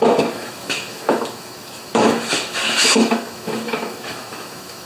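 Several sharp knocks and clicks of hands handling an old push lawnmower on a wooden-topped lift table, with a brief hiss about two and a half seconds in.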